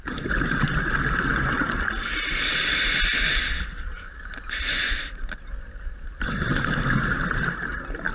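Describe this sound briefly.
A scuba diver's breathing through an open-circuit regulator, heard underwater.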